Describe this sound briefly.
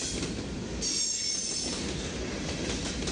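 Freight cars rolling past close by: a steady rumble of steel wheels on rail, with short high-pitched wheel squeals several times and an occasional sharp click over the rail joints.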